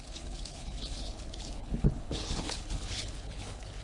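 Gloved hand rustling and pushing dry leaf and cardboard bedding in a worm bin to cover buried food scraps. There is a sharp knock about halfway, then a second of louder rustling.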